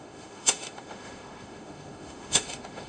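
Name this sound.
click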